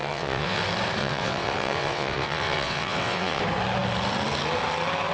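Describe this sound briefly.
Several demolition derby car engines running together, revving up and down unevenly over a continuous noisy din.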